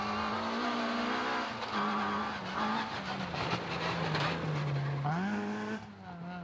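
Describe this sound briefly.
Rally car engine revving hard as it drives a stage.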